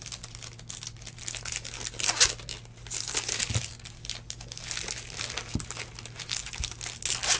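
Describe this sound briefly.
Trading cards and foil card-pack wrappers handled by hand: irregular bursts of foil crinkling and card rustling as stacks are shuffled and flicked through, with a few soft knocks. A steady low hum runs underneath.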